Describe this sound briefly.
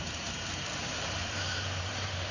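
Diesel locomotive hauling a passenger train, approaching and passing below.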